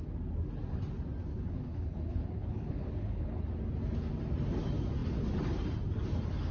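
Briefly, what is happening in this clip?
Scania K230UB city bus under way, heard from inside the saloon near its rear-mounted five-cylinder diesel engine.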